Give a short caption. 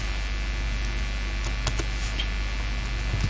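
Computer keyboard being typed on: scattered, irregular key clicks over a steady low electrical hum.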